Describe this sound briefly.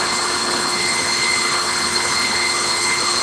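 Table saw running steadily, its tilted blade cutting a bevel through a piece of blue foam board stood on edge.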